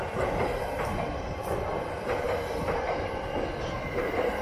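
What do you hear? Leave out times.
Electric commuter train running through a railway station.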